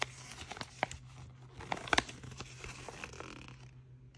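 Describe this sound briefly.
Toy blind-bag packaging being torn open and crinkled by hand, in several longer bursts, with scattered sharp clicks and taps from handling the packages. A steady low hum runs underneath.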